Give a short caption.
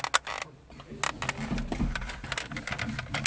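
Hard plastic clicking, knocking and rattling as a car's dashboard radio-housing frame and trim panel are handled and turned over, with many sharp clicks at uneven intervals.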